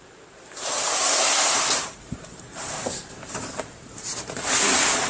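Heavy painted paper pages of a mixed-media art journal being handled as a flip-out page on paper hinges is turned and unfolded: a long paper swish about half a second in, softer rustles after it, and a second swish about four and a half seconds in.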